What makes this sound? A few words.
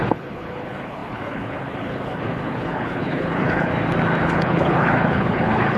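vehicle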